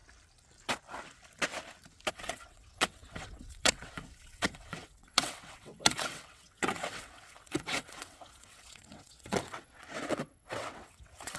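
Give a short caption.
Steel shovel chopping and scraping through wet cement mix in a metal wheelbarrow.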